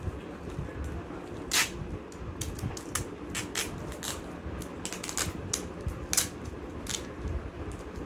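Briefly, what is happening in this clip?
Clear sticky tape and paper being handled as tape is pulled off the roll and stuck down.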